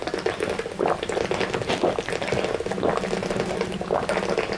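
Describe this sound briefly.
A person drinking water in a long swig from an upturned plastic bottle.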